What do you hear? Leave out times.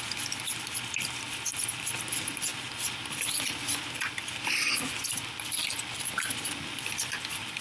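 Playing cards being fanned and slid one by one through the hands while a deck is sorted: faint, scattered soft ticks and brushing, with a few slightly louder swishes.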